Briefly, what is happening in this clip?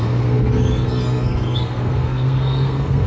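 Alstom Citadis 302 tram approaching slowly with a steady low hum.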